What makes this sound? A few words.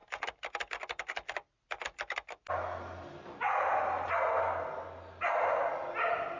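dog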